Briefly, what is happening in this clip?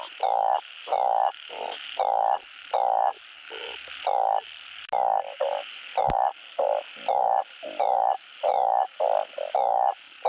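Truncate-snouted burrowing frogs (Glyphoglossus molossus) giving their mating calls to attract a mate.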